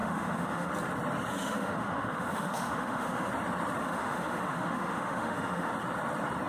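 Steady background rumble and hiss, with a faint tap about two and a half seconds in.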